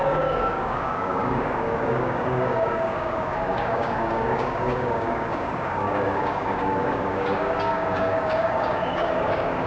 Redland, Bristol, UK - “Clap for Carers”
A social-media inspired event designed to encourage those working to support the elderly or ill during the Covid-19 pandemic in March 2020. Someone suggested that, at 8.00pm on 27th March, everyone should show their appreciation by cheering or clapping from their windows. The suggestion went viral online, and this was the result. This was recorded from a back garden and I think most people were cheering from their front windows, so the sound isn’t as clear as it should be. Recorded on a Zoom H1n.